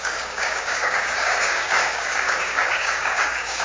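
Congregation applauding, many hands clapping together.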